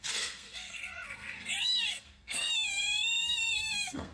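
Newborn kitten, eyes still closed, mewing loudly as it is lifted by hand from its nursing mother: a short rising-and-falling mew about two seconds in, then one long high mew of about a second and a half. A brief rustle of handling comes near the start.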